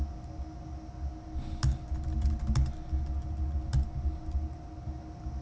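Typing on a computer keyboard: a run of soft key clicks, with a few sharper clicks about one and a half, two and a half and three and a half seconds in, over a faint steady hum.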